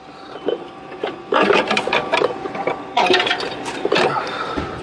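Metal clinking and rattling in two flurries, about one and a half seconds in and again around three seconds in, as the 2.0L turbocharger is worked loose and wiggled against the surrounding exhaust parts to get it out of the engine bay.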